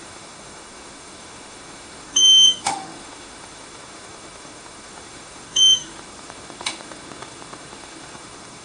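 Xiaomi Mi Smart Space Heater S's control unit beeps as it takes a command from the phone app, a short high beep each time, followed by a sharp click. This happens twice, about three seconds apart, as the heater is switched off and then back on; faint light ticks follow the second click.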